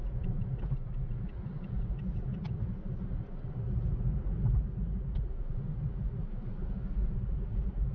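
Steady low rumble of a car cruising at speed on a smooth expressway, tyre and engine noise heard from inside the cabin, with a couple of faint clicks.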